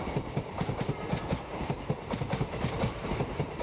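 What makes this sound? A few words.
train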